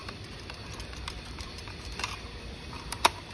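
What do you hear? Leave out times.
A small screwdriver turning screws into a plastic toy car body: faint, scattered clicks and ticks of the metal tip and the plastic being handled, with a few sharper clicks.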